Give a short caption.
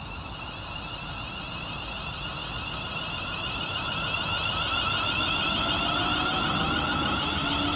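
Class 350 Siemens Desiro electric multiple unit pulling away and accelerating past, its traction motors whining in several rising tones that grow louder as it draws level.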